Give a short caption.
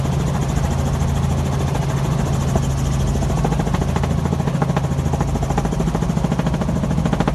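Helicopter cabin noise in flight: the rotor and engine running steadily, a loud even drone with a constant low hum and a fast fine pulsing throughout.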